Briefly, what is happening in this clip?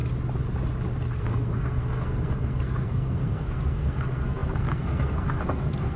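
SsangYong Rexton SUV driving along an unpaved forest road: steady low engine and road rumble.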